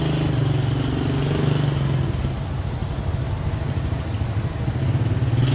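Steady low motor drone that goes on without a break, a little weaker in the middle and stronger again near the end.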